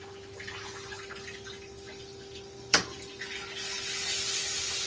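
A 3000 W pure sine wave inverter switching on: one sharp click about three seconds in, then its cooling fan starts with a steady hiss that grows louder a second later. A faint steady hum sits underneath.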